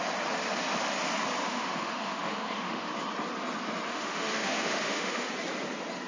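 Boeing 747-400's four jet engines on final approach: a steady jet roar with a high hiss, swelling slightly about four and a half seconds in.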